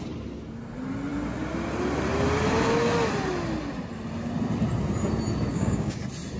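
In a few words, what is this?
garbage truck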